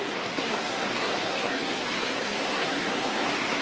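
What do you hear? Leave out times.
Steady, even rush of water in a river navigation lock chamber.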